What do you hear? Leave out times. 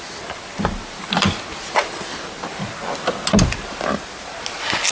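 Car seat being handled: scattered clicks and knocks.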